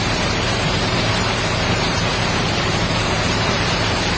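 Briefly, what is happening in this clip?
Steady rush of heavy rain and fast-flowing floodwater, with the low, even drone of the excavator's diesel engine underneath.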